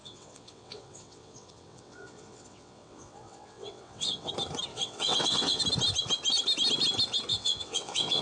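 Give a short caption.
Small songbirds at a seed feeder.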